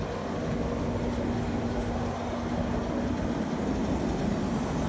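A large engine running steadily close by, with a low steady hum that fades out about three seconds in.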